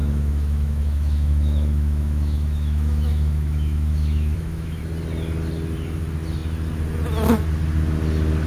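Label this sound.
engine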